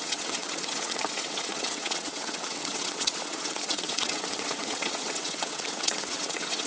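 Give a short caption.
Running water as a background nature-sound track: a steady, faint hiss of flowing water with many small crackles and ticks in it.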